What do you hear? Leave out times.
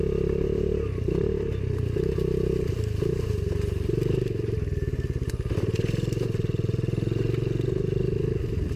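Single-cylinder four-stroke engine of a Coolster 70cc pit bike.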